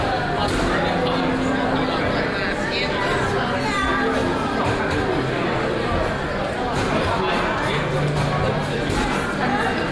Guanxi Service Area, Hsinchu County - Sitting inside seating area
Sitting inside seating area, Shopping street sounds, The sound of the crowd, walking out of the rest area, Binaural recording, Zoom H6+ Soundman OKM II
Hsinchu County, Guanxi Township